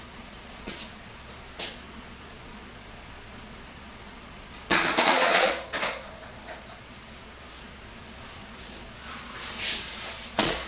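Skateboard on a bare concrete floor: wheels rolling with a loud rush about a third of the way in and again near the end, and the board clattering and slapping down, including one sharp crack in between.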